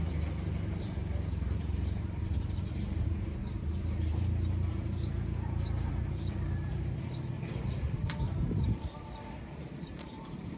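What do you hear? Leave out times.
Low engine rumble of nearby road traffic, swelling and fading as vehicles pass, with small birds chirping and a few sharp clicks.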